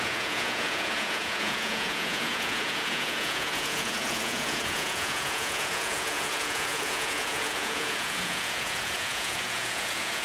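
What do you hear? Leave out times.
O gauge model trains running on the layout's metal track: a steady rattling rumble of wheels and motors that rises and falls in loudness as the trains move closer and farther away.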